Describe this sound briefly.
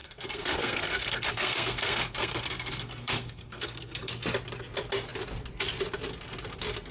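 Irregular plastic clicks, taps and rattles from the printer's plastic housing and cable connectors being handled and unplugged, with a few louder knocks.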